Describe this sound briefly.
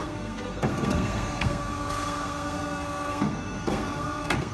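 DW38CNC CNC hydraulic pipe bender running an automatic bending cycle.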